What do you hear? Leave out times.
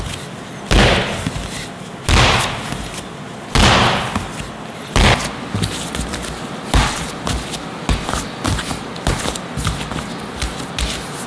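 Whole wheat bread dough being slapped down onto an oiled stainless-steel bench again and again during hand kneading.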